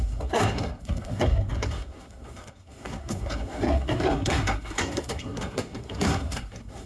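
A Ford Festiva's plastic dashboard being lifted and worked back over the steering column by hand: a string of irregular knocks and clunks as it shifts and bumps, the loudest about half a second in and near the end.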